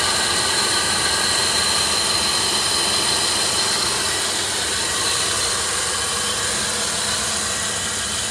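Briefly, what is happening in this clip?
Holden Commodore's 3.8-litre pushrod V6 (Buick 3800) running steadily at idle.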